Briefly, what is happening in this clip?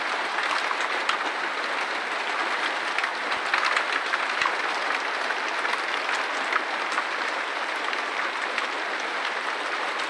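Hail pelting a wooden deck and flowerpots: a dense, steady patter of countless small impacts.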